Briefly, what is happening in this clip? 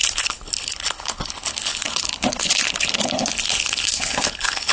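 Irregular scraping and clicking of hand work on parts.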